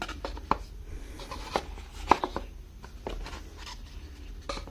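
Cardboard perfume gift-set box being handled as its lid is fitted back on: scattered light taps and clicks with soft rubbing of cardboard.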